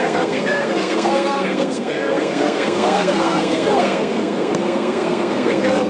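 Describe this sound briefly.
A pack of winged sprint cars racing on a dirt oval, several V8 engines running hard at once, their overlapping pitches rising and falling as the cars go through the turns and down the straight.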